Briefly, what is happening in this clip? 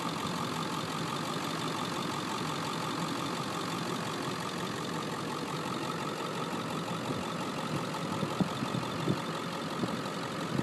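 Ford 7.3L Power Stroke turbo-diesel V8 idling steadily.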